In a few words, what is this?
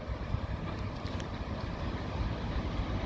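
diesel locomotive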